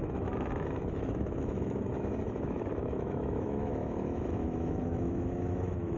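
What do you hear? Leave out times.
Two-stroke dirt bike engines running under way, their pitch rising and falling as the throttles open and close, over a dense low rumble.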